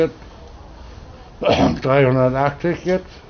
ein mieter berichtet über die folgen der sanierung der häuser sanitasstrasse / mannesallee durch die saga gwg
Hamburg, Germany